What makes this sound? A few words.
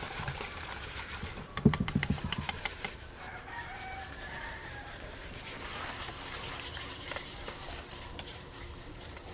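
whisk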